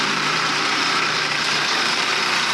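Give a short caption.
Kubota B2261 compact tractor's three-cylinder diesel engine running steadily while the front loader digs and pushes dirt.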